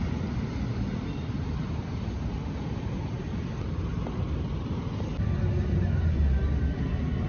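Steady low rumble of vehicle noise that cuts in suddenly and grows a little louder about five seconds in.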